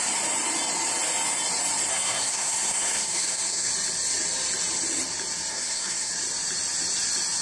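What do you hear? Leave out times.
Sawmill band saw running and ripping wooden boards into planks: a loud, steady hiss with a high edge.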